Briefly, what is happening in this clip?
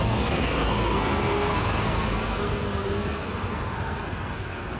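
A motor vehicle passing on the street.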